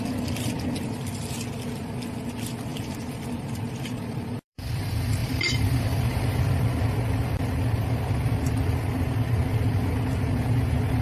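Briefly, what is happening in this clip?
Steady low hum of a kitchen range hood fan at the stove, with light clinks of a spatula and bowl against a wok.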